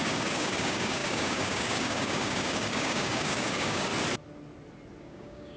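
Mountain creek rushing over small rocky cascades: a loud, steady rush of water that cuts off abruptly about three and a half seconds in, leaving only a faint background.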